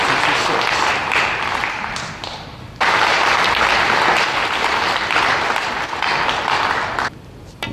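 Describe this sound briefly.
A few sharp clicks of snooker balls being struck.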